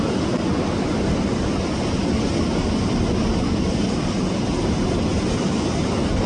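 Sea waves washing against rocks on a beach: a steady rushing of surf with no single breaker standing out.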